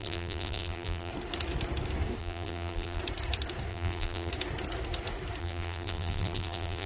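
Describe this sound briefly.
Riding noise from a small electric bike or scooter on rough, cracked asphalt. Wind rumbles on the microphone under a steady motor hum, with frequent rattles and clicks from the ride over the broken pavement.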